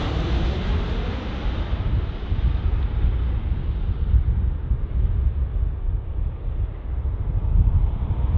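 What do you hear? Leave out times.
A Lockheed Martin C-130J Hercules's four Rolls-Royce AE 2100 turboprop engines with six-blade propellers droning loudly as the aircraft comes in low and passes overhead.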